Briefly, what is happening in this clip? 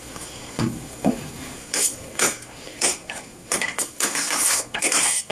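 Metal spatula scraping and clinking against a stainless-steel kadhai while stirring thick tomato sauce.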